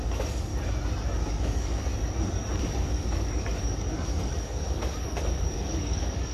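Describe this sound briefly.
Heard from inside a vintage railroad passenger coach rolling along the track.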